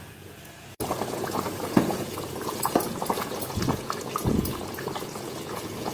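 A pot of fish curry (meen kuzhambu) bubbling as it boils, with a steady run of small bubble pops starting about half a second in. A few soft low thuds come in the second half.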